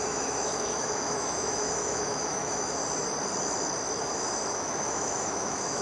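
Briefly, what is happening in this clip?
Steady chorus of crickets trilling in several high, unbroken tones, with a few faint short chirps here and there.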